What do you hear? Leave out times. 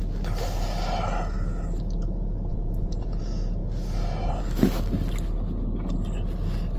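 A man breathing heavily.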